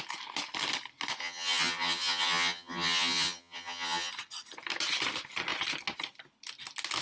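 A mailing bag being torn open and crinkled by hand: a run of irregular rustling, ripping bursts.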